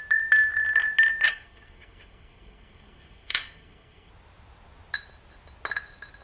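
Steel transfer-case gears clinking and ringing against the output shaft as they are slid back onto it: a quick run of clinks in the first second and a half, then a few single clinks.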